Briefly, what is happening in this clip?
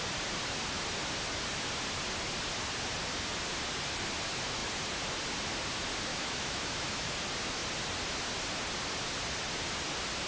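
KARI 75-tonne-class kerosene–liquid-oxygen rocket engine firing in a hot-fire test.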